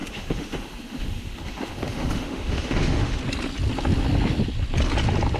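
Mountain bike riding down a dirt trail: steady tyre noise with frequent knocks and rattles from the bike over the ground, getting louder about halfway through as speed picks up.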